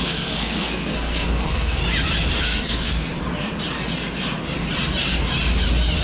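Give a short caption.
Parrots squawking and screeching in repeated bursts of harsh, high calls, over a steady low rumble.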